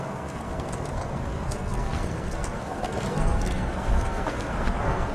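Outdoor ambience with wind rumbling on the microphone, gusting harder in the second half, over a steady hiss.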